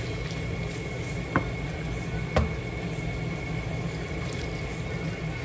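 Sliced beef, onion and green pepper sizzling in a frying pan as they are stirred with a wooden spatula, over a steady low hum. The spatula knocks lightly against the pan twice, about a second apart, near the middle.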